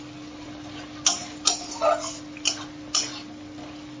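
Flat metal spatula clanking and scraping against a metal kadai while stirring chopped tomatoes into a spice masala. It gives about six sharp knocks at irregular intervals starting a little over a second in, over a steady low hum.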